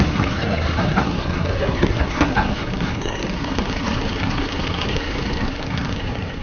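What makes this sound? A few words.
engine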